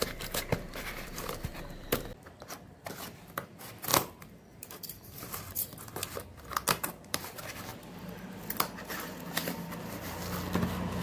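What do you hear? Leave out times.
Plastic packing tape being torn and cut off a cardboard parcel with scissors: ripping, crinkling and scraping of tape and cardboard in short bouts.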